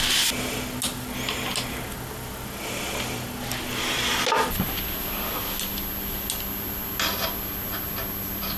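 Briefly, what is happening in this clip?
Tools and bicycle parts being handled during a bike build: scattered small clicks and taps.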